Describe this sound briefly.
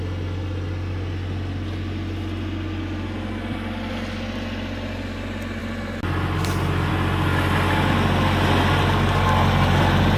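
An engine running steadily at one even pitch.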